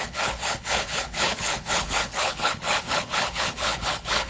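A bristle paintbrush scrubbing back and forth over a carved polystyrene stone wall in quick, even strokes. It is working a thin, diluted acrylic base coat into the joints.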